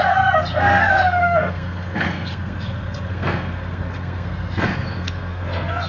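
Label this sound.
rooster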